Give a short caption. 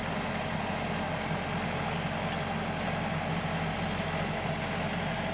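TYM T574 tractor's diesel engine running steadily as it drives carrying a load of lumber on its loader forks.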